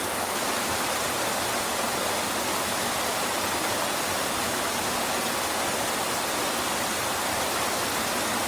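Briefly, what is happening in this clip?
Steady rushing water noise, even and unbroken.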